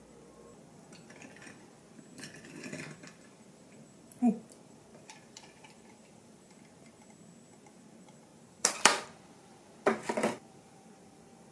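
Kitchen handling sounds: soft rustling, a short falling squeak about four and a half seconds in, then two brief loud crinkles from a plastic tray of chocolate roll cake handled over a ceramic plate.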